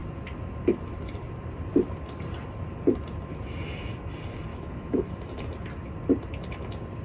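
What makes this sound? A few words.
gulping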